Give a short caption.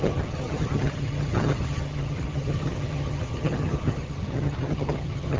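A moving passenger train running, heard at an open door, with wind buffeting the microphone.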